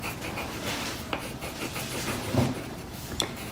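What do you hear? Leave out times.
Wax crayon scratching across paper in quick, repeated back-and-forth colouring strokes, faint and scratchy, with a few soft knocks.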